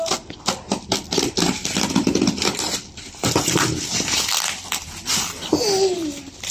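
Bubble wrap on a parcel being cut with a utility knife and pulled and torn by hand: a dense run of crinkling, crackling plastic.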